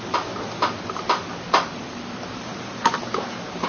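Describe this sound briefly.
Metal multimeter probe tips tapping and scraping on component leads and solder joints of a subwoofer amplifier circuit board as the parts are tested.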